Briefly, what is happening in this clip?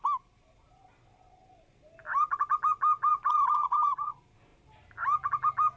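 Zebra dove (perkutut) singing.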